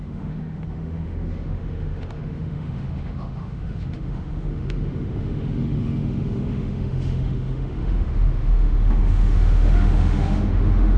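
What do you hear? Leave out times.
Road traffic with engines running close by.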